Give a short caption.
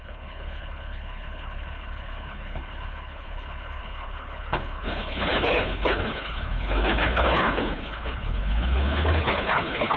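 A steady low hum through a CCTV microphone.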